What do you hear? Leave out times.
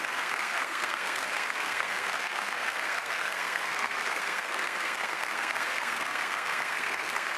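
A brief hush.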